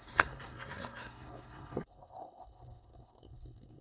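Insects chirping in a steady, high, fast-pulsing trill. A single click sounds about half a second in. About halfway through, the background changes abruptly and the trill becomes louder.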